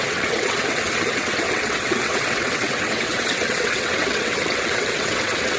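Small muddy creek running steadily past a line of sandbags, an even, continuous water rush with no breaks.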